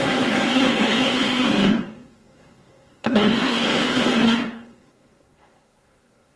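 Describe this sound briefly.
Analog television's speaker hissing with static from a channel with no usable signal. The hiss comes in three stretches, each cutting in abruptly and dying away, with quiet gaps between.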